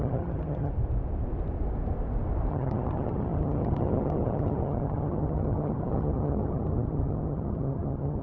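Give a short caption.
Strong wind buffeting the microphone in a steady low rumble, with scattered light ticks.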